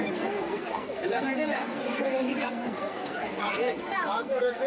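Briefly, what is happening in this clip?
A group of children chattering and calling out at once, many overlapping voices with no single one standing out.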